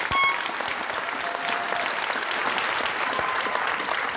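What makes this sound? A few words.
applause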